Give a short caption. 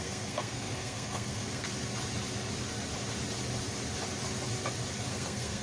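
Stir-frying in a frying pan on a gas stove: a few light clicks and taps as ingredients go into the pan.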